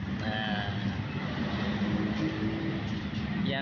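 Steady engine rumble and street noise with a low hum, under faint voices. A man starts to speak near the end.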